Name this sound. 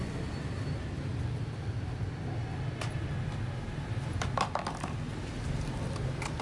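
plastic stool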